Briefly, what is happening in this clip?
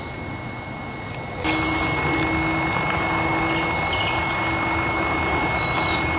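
Outdoor ambience with small birds chirping now and then in short high calls.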